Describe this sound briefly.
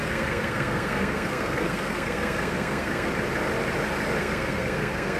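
Engine idling steadily under an even hiss that holds the whole time.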